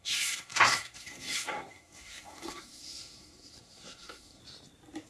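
A sheet of paper being slid away and a fresh one laid down on the desk: a few loud rustling swishes in the first two seconds, then faint rubbing and scraping of paper.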